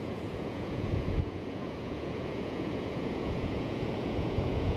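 Water pouring over a low river weir: a loud, steady rush of falling water, with a brief gust of wind hitting the microphone about one and a half seconds in.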